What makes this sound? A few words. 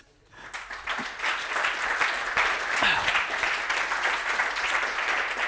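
applause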